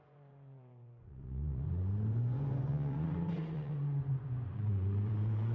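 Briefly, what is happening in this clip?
A 10th-gen Honda Civic Si's turbocharged 1.5-litre four-cylinder through a Full Race cat-back exhaust, heard from outside as the car accelerates, the exhaust note rising and falling with engine speed several times.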